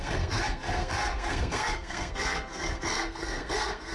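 Handsaw cutting by hand through a coigüe board along a traced line, in steady back-and-forth strokes at about two or three a second, cutting a stave for a conga (tumbadora) drum shell.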